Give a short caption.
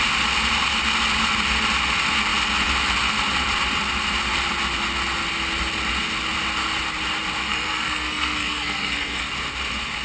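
Motorcycle riding along a road, heard from a camera mounted on the bike: a steady engine note under heavy wind rumble on the microphone.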